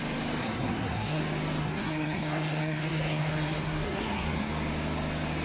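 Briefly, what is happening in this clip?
Steady low drone of a river passenger launch's engines, several constant hum tones over an even rushing noise.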